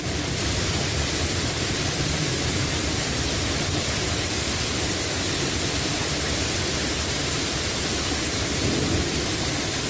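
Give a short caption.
Steady rain falling.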